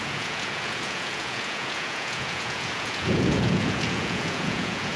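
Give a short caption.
Steady rain falling, with thunder.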